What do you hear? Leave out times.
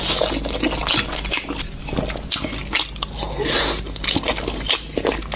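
Close-miked chewing of fried skewered food.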